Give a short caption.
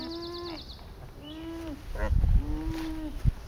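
Alpacas humming over a newborn cria: a string of short hums, each rising and falling in pitch, some overlapping from more than one animal.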